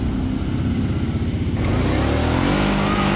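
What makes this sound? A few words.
ATV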